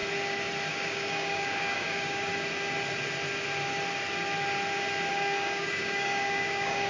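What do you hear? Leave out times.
CNC milling machine spindle running at a steady high speed while a small end mill cuts a contour into a plastic plate: an even whine of fixed pitch over a steady hiss, unchanging throughout.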